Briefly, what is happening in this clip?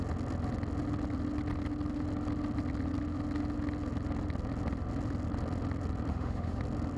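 Yamaha V Star 1300 V-twin motorcycle cruising at a steady highway speed. Its engine note holds nearly level under wind and road noise.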